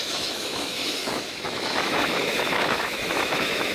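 Snowboard sliding and scraping over packed snow, with wind rushing over the microphone, an uneven hiss.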